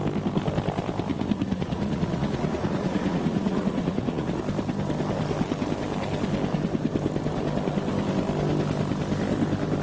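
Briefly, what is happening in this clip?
Bell UH-1D Huey helicopter running on the ground.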